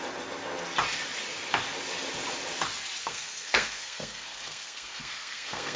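Minced meat sizzling in a frying pan as it browns, stirred with a spatula that scrapes and knocks against the pan several times, most sharply about half a second in and about three and a half seconds in.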